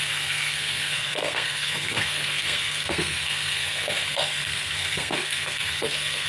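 Chicken and chicken feet frying in spice paste in a wok: a steady sizzle, with a sharp pop about once a second.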